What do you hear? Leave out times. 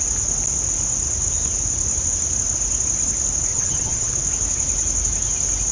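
Steady, high-pitched, unbroken drone of insects in the forest, with a few faint bird chirps.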